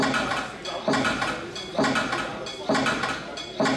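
Soundtrack of a realtime demo: a looped sample, each hit sharp and then fading, repeating at an even beat about every nine-tenths of a second.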